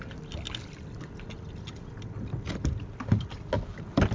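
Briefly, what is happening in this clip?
Irregular knocks, clicks and rattles against a plastic fishing kayak, with water sloshing, as a small redfish is reeled in and brought aboard.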